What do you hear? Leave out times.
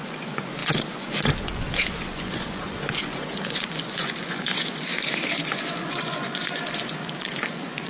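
Metal climbing gear jangling and clicking, with scattered rustles and knocks.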